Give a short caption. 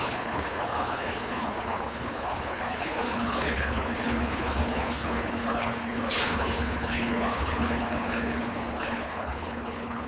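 Shinkansen 700 series train rolling past a station platform: a steady rumble of wheels and running gear with a faint hum.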